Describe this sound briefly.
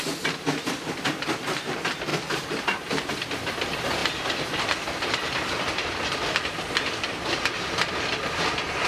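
Steam locomotive working uphill.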